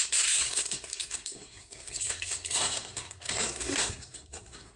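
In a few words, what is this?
plastic seal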